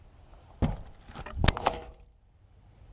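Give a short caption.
A quick run of close knocks and clattering as the camera is jostled and moved.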